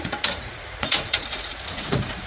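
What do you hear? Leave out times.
A long knife chopping bamboo.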